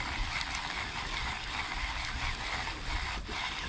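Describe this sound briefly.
Baitcasting reel cranked steadily, its gears whirring and ticking as a hooked fish is reeled up under load.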